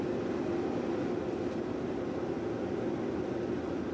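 Steady ventilation fan noise: an even, unbroken whoosh with a low hum, with no distinct knocks or clicks.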